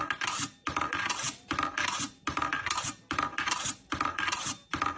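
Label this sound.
desk toy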